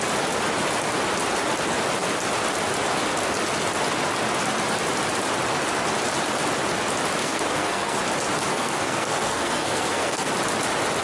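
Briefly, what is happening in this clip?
Steady rain on a window.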